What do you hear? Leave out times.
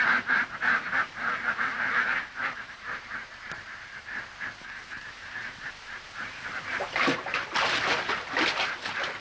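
A large flock of white domestic ducks quacking together in a dense, continuous din.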